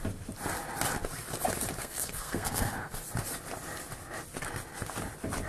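Soft plastic skin of a deflating inflatable toy boat crinkling and rustling as hands press and fold it, in irregular crackles and light knocks.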